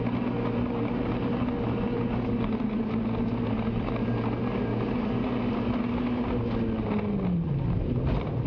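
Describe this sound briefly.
Autocross race car's engine heard from inside the car. It is revved in rising steps.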